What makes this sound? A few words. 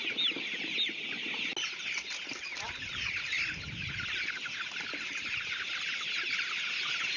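chickens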